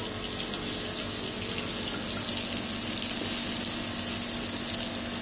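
Eggplant pieces frying lightly in oil in a wok: a steady sizzling hiss with fine crackles.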